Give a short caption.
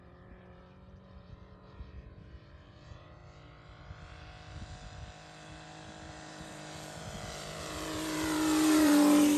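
Saito FG-90R3 three-cylinder radial four-stroke petrol engine running steadily on a large radio-controlled F4U Corsair model in flight.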